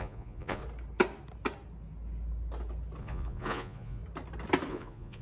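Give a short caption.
Hard plastic parts of a Bruder toy garbage truck being handled, clicking and knocking irregularly, some single and some in quick clusters of clatter.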